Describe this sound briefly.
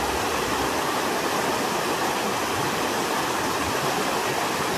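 Shallow, rocky mountain stream rushing steadily over stones and small riffles.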